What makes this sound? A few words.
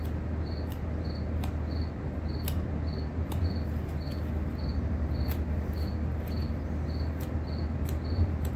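chirp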